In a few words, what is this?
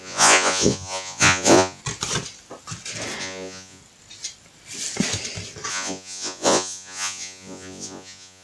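paper punch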